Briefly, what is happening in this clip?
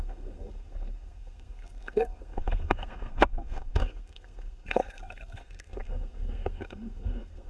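Water gurgling and sloshing heard from underwater, with a steady low rumble and many scattered sharp clicks and knocks, as hands let a bass go in the water.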